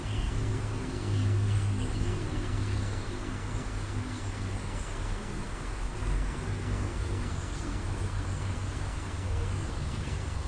vianden, camping place, morning atmo
In the early morning at the camping place. Silent voices from behind the thin tent walls, a little wind, birds and the deep resonant bass of some traffic.
Vianden, Campingplatz, Morgenstimmung
Am frühen Morgen auf dem Campingplatz. Leise Stimmen hinter den Zeltwänden, ein kleiner Wind, Vögel und der tiefe Bass von etwas Verkehr.
Vianden, terrain de camping, ambiance matinale
Tôt le matin sur le terrain de camping. Des voix discrètes derrière la fine toile des tentes, un petit vent, des oiseaux et le bruit sourd du trafic routier.
Project - Klangraum Our - topographic field recordings, sound objects and social ambiences